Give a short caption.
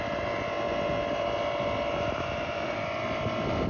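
Hangkai 48V 1200W electric outboard motor running at a steady speed: a constant whine of one held pitch over the rush of water and wind on the microphone.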